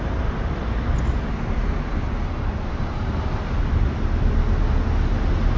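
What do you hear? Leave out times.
Car driving on city roads.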